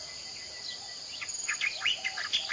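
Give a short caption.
Lakeside chorus of crickets and frogs.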